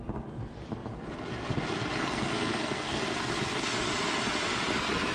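Anar (flowerpot fountain firework) spraying sparks with a loud, steady hiss that builds up over the first two seconds.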